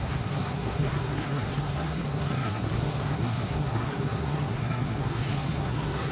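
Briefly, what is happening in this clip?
A steady low mechanical hum of a running motor, with a few faint clicks over it.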